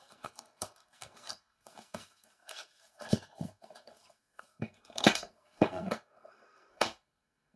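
Cardboard perfume carton being handled and opened: an irregular run of rustles, scrapes and clicks of paperboard, with a dull low bump near the end.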